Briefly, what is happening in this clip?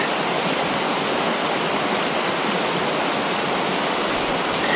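Fast-flowing stream rushing over rocks in a shallow riffle, a steady, even rush of water.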